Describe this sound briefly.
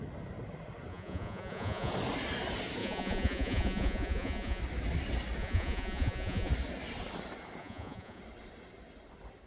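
SBB ETR 610 (RABe 503) electric high-speed train passing at speed.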